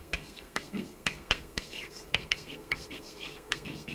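Chalk writing on a blackboard: irregular sharp taps as the chalk strikes the board, several a second, with short scratches of the stroke between them.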